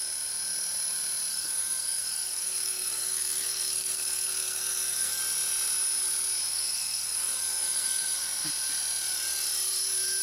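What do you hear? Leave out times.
Radio-controlled model helicopter in flight: a continuous rotor and motor whine with a steady high tone.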